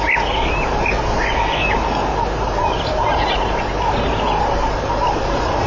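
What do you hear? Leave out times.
African wild dogs twittering: scattered short high chirps over a dense, continuous chattering.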